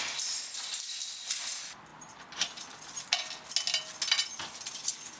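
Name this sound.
door and keys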